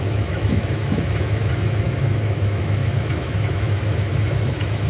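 Elegoo Neptune 4 Pro 3D printer running mid-print: a steady low hum of its cooling fans and stepper motors as the print head moves over the bed.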